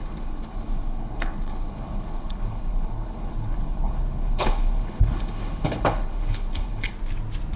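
A few scattered clicks and knocks. From about seven and a half seconds in, a metal spoon clinks and scrapes quickly against a stainless steel mixing bowl as it stirs crab meat.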